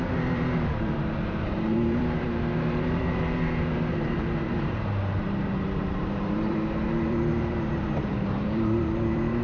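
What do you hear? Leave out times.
UTV engine running under load on a trail.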